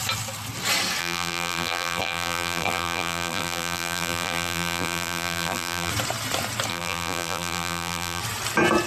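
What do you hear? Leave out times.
Marinated strips of meat shawarma sizzling in hot oil in a frying pan as they are tipped in and stirred with a wooden spoon.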